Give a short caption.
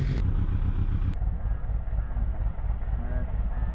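Suzuki GSX-R sport bike engine idling steadily while the bike stands still.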